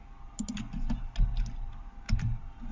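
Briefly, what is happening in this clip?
Computer mouse clicking about a dozen times, several clicks coming in quick pairs, over a low background rumble and a faint steady hum.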